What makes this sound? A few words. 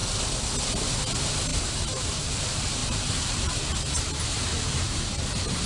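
freight train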